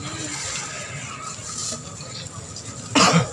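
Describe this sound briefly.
Low-level pause in a Quran recitation with faint background voices.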